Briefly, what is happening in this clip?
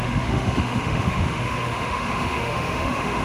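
Sydney Trains Waratah A-set double-deck electric train moving past the platform as it pulls away: a steady rumble of wheels on rail.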